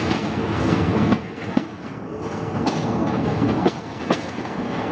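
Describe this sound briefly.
State Railway of Thailand passenger train running slowly on a curve, heard from aboard: a steady rumble of the coaches with repeated clacks as the wheels cross rail joints and points.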